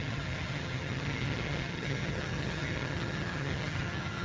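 Amtrak Auto Train's diesel locomotive and double-deck cars passing close by at speed: a loud, steady rumble of engine and wheels on the rails, with faint thin high tones over it.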